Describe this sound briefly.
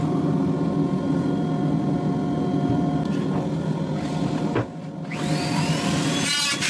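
Dremel rotary tool on a flex shaft with a Kutzall carving burr, grinding into wood. Its whine wavers up and down in pitch as the burr bites and eases, with several brief breaks.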